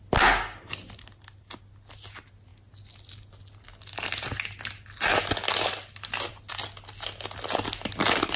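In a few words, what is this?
slime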